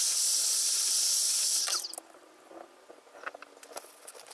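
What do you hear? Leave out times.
Heat gun blowing hot air in five short bursts, each a steady hiss that starts and stops abruptly, with small clicks and taps of handling between them. It is warming the adhesive of a freshly refitted tablet screen.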